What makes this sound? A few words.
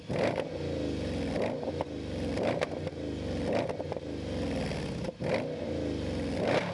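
car engine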